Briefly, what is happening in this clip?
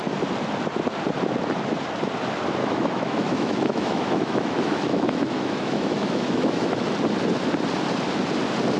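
Steady road and wind noise from a car driving along a mountain road: an even rushing of tyres and air, with no clear engine note or other events.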